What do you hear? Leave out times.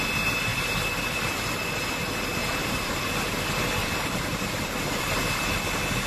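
Steady engine drone and hiss of an aircraft heard from inside its cabin, with a few faint steady whining tones over it.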